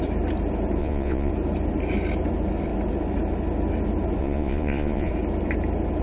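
Steady low rumble of a car idling, heard inside the cabin, with a few faint clicks.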